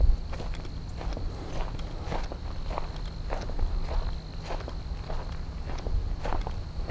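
Footsteps of a person walking at a steady pace on a dirt trail covered in dry fallen leaves, about two steps a second.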